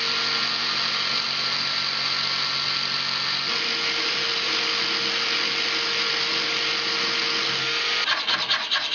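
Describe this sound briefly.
An electric drill running a grinding stone against the D2 steel blade of a folding knife.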